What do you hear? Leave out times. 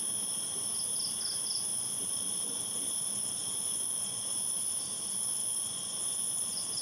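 Night insect chorus.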